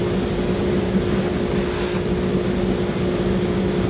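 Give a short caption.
Steady hum of a running shop-machine motor.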